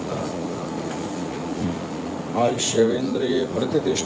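Several people talking at once in a room, as a steady indistinct murmur. One voice becomes clearer and louder about two and a half seconds in.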